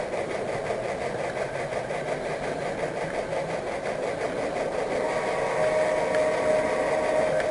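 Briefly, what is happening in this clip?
Model train running along the track, heard from a camera riding on it: a steady mechanical running noise of motor and wheels on rails.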